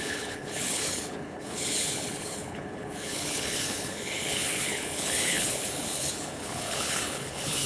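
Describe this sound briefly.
Tendon-driven actuators of a musculoskeletal humanoid robot (Kojiro) working as it moves its spine and arm.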